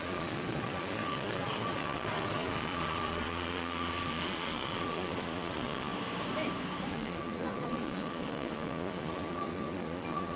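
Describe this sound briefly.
City street ambience.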